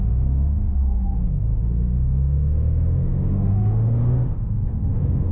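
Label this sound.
car engine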